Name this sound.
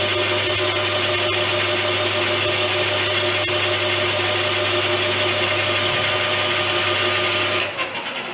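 metal lathe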